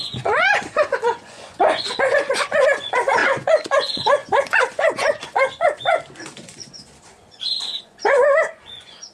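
Pomeranian puppy barking and yipping excitedly during rough play, many short high-pitched calls in quick runs. Pet birds chirp at intervals alongside.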